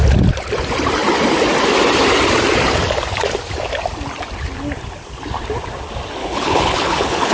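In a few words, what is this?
waves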